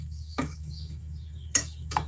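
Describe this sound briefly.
Wooden spatula knocking and scraping against a metal frying pan while stirring chicken adobo, a handful of irregular taps over a steady low hum.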